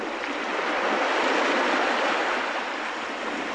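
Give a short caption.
Small waves breaking gently and washing up a sandy beach.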